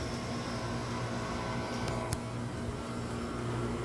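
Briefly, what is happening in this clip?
Steady hum of Slurpee frozen-drink machines running.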